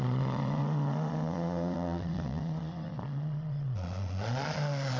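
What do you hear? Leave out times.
Rally car engines revving hard as several cars in succession slide sideways through a corner. The pitch climbs and drops again and again as the drivers change gear and lift off.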